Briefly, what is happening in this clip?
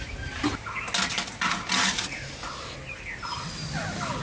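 Dry leaves rustling and crackling as they are gathered and stuffed into a clay mud stove.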